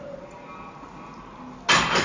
Via 1° Maggio, Bernate VA, Italia - Fattoria con oche e piccioni e mucche
Bernate VA, Italy, 11 December 2018, 14:56